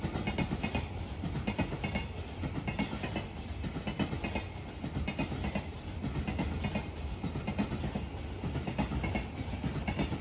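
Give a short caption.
JR Freight container train passing close by.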